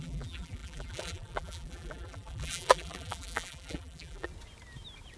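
Low wind rumble on the microphone, with scattered light clicks and taps, the sharpest one about two and a half seconds in, and a few faint bird chirps.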